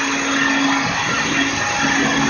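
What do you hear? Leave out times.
Electrolux cordless stick vacuum running steadily: a motor hum under a high, even hiss.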